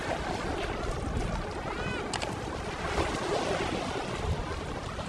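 Shallow seawater sloshing and lapping close to the microphone, with wind buffeting it. A brief faint cry about one and a half seconds in.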